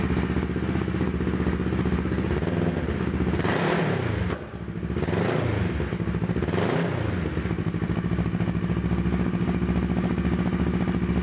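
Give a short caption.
2013 Kawasaki Ninja 650's parallel-twin engine idling steadily.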